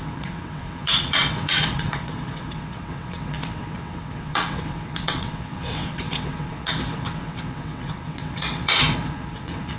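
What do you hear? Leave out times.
Close-up eating noises as two people eat rice and pork by hand: short, sharp clicks and smacks at irregular intervals.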